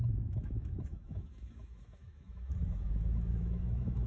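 Car driving round a roundabout, heard from inside the cabin: a low engine and road rumble that eases off for about a second and a half in the middle, then rises again.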